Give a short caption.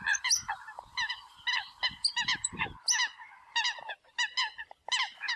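A flock of Eurasian coots calling.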